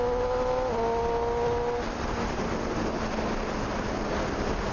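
Suzuki GSX-R 600 K7's inline-four engine running at steady revs while riding, its note dipping slightly twice. About two seconds in, the engine tone gives way to a steady rush of wind and road noise.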